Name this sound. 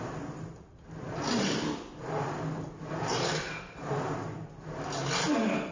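leg press machine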